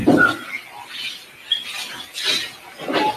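Movement in a courtroom: a loud bump right at the start, then scattered knocks and rustling as people shift about, with a faint thin tone near the end.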